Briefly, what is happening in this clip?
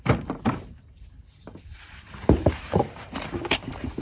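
A large lugged tractor tire thudding as it is rolled out over a wooden doorsill and onto concrete.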